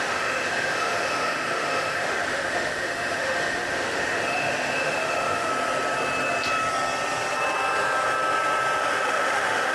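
Craft embossing heat gun clicking on, then blowing steadily with a faint whine, melting white embossing powder onto cardstock. It grows a little louder about seven and a half seconds in.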